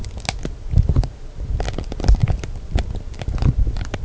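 Handling noise: an irregular run of knocks and low thumps mixed with light crinkling, the loudest thump a little over two seconds in.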